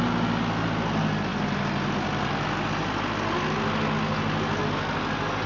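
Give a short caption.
New Holland Workmaster 55 tractor's diesel engine running steadily while the loader grapple carries a stump into a brush pile, with sharp cracks and snaps of brush now and then.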